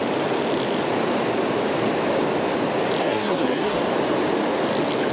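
River water rushing steadily through a whitewater riffle, the current running high and fast.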